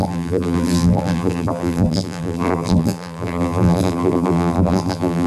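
A long wooden paddle stirring a thick stew in a large metal cooking pot, knocking against the pot about once a second with each stroke.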